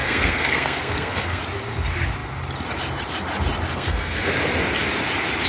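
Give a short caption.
A metal cooking pot scoured by hand with wet beach sand: continuous gritty rubbing in quick back-and-forth strokes.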